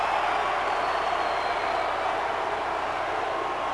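Large arena crowd cheering, a steady wall of noise that holds at one level throughout.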